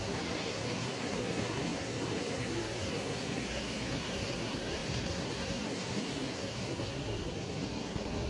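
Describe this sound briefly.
Ocean surf breaking on a sandy beach, a steady rushing wash of water.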